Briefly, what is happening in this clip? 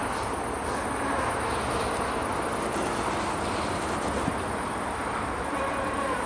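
Crickets trilling steadily in a high, evenly pulsing band, over the faint rolling noise of a container freight train passing on the tracks.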